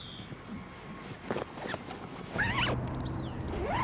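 The zip of a Head Speed tennis racquet bag being pulled in a few short runs, the longest and loudest about three seconds in.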